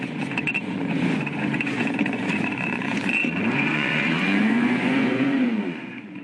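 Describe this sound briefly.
Snowmobile engine running under heavy throttle and revved up and down several times, its pitch rising and falling, as the sled bogs down in deep snow and the track spins, digging down to the dirt until the sled is stuck.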